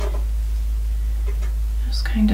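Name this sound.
woman's voice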